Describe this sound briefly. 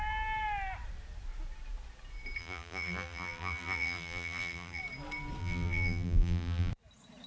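Hunting hounds of a montería pack giving short yelping cries that rise and fall in pitch.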